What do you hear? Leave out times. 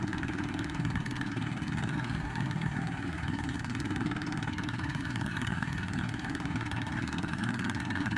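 Single-cylinder diesel engine of a walk-behind two-wheel tractor running steadily under load as the tractor churns through deep mud.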